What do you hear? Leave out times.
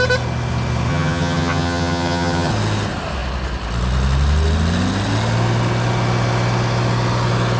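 Heavy diesel engines of a loaded logging truck and a crawler bulldozer running steadily.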